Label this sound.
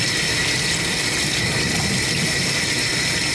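tap water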